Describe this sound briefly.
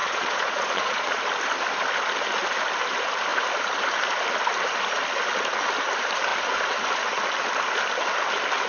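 Steady rushing of a river flowing past rocks.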